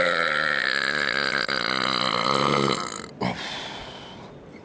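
A man's long, loud belch after drinking malt liquor. It ends about three seconds in and is followed by a short breath.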